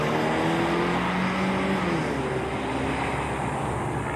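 Chevrolet Colorado's 2.5-litre inline-four accelerating away, its pitch climbing and then dropping back about two seconds in at a gear change, with tyre noise, growing gradually fainter as the truck recedes.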